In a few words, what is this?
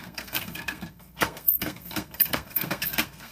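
screwdriver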